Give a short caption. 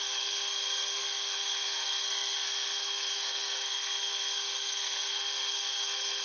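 Metal lathe running and turning a steel workpiece, a carbide insert taking a 14-thou cut.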